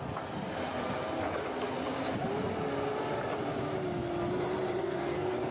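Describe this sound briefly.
Heavy diesel engine of a truck-mounted cable-logging tower yarder running under a steady mechanical noise, its pitch stepping up and down repeatedly as it works.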